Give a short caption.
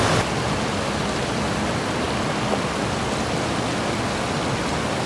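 Steady rush of a small waterfall and a shallow stream running over rocks.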